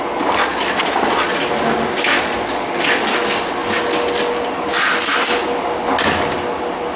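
Hand-held trigger spray bottle squirting slip solution onto paint protection film in a string of short hissing bursts, the longest and loudest about four and a half seconds in.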